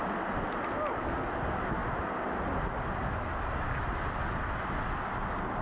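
Very strong rain falling in a heavy downpour onto a corrugated roof, a loud, steady hiss of rain that does not let up.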